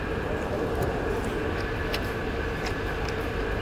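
Steady ventilation hum with a couple of faint even tones running through it, and a few faint clicks about one, two and three seconds in.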